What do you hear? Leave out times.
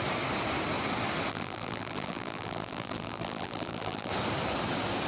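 Waterfall.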